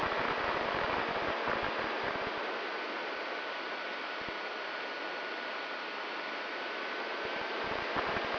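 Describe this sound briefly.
Onboard sound of an E-flite P-51 Mustang RC plane.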